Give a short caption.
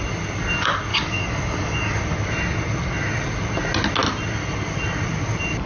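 Kitchen knife chopping cucumber on a plastic cutting board.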